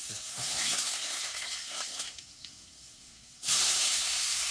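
Mustard tadka sizzling in hot oil in a kadhai, with scattered crackles and pops. About three and a half seconds in, a sudden, louder, steady sizzle takes over.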